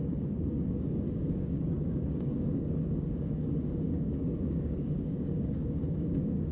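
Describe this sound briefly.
Steady low drone of an Airbus A320 cabin in flight: engine and airflow noise heard from inside at a window seat, even and unchanging.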